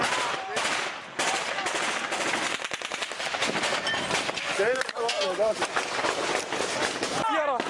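Automatic gunfire: many shots in quick succession, in near-continuous bursts, with men shouting in between.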